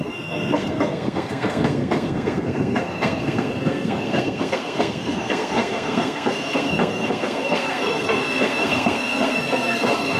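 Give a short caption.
Great Northern electric multiple unit running slowly past the platform, wheels clicking over the rail joints.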